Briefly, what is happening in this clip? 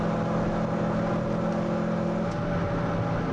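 The 1997 Mitsubishi Colt's 1.6-litre four-cylinder engine, heard from inside the cabin, pulling hard on track with road and wind noise.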